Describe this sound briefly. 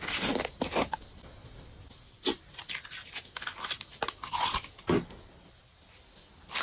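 Glossy slime being squished and stretched by hand, giving irregular sticky pops, clicks and small tearing snaps.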